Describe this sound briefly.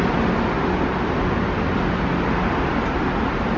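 Steady outdoor city night ambience: an even, continuous rush with a low hum, the sound of distant road traffic.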